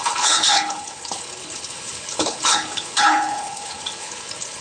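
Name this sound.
frying onions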